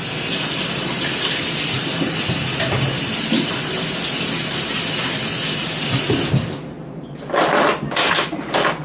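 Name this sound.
water tap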